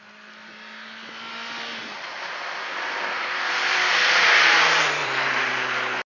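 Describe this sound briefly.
Renault Clio rally car's four-cylinder engine revving hard through the gears, its pitch climbing steadily and dropping back at each gear change. It comes closer and louder in three separate passages, each broken off abruptly.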